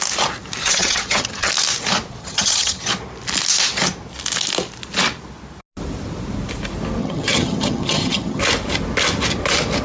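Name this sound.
slime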